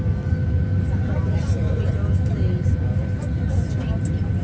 Aeroplane Cabin
Loopable recording of ambience in the cabin of an aeroplane prior to takeoff, with engine noise and voices of passengers. TUI flight from Manchester July 2018, 737 (I think). Recorded with Voice Recorder on a Samsung Galaxy S8 smartphone and edited with Adobe Audition.
airplane, cabin, people, transport